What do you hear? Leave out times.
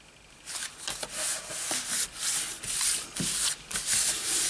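Hands rubbing and pressing a freshly glued cardstock panel flat onto a card base.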